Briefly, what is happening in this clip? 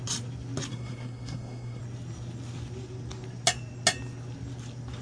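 A metal fork stirring a wet flour-and-cornstarch mix in a stainless steel bowl.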